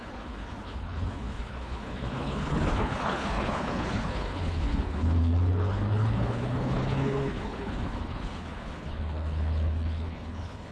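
Street traffic: cars passing, with a swell of passing noise about three seconds in and an engine's low hum rising slightly in pitch after it.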